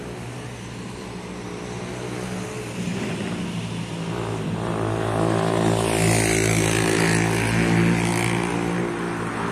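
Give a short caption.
Heavy diesel engine of a Caterpillar motor grader running steadily.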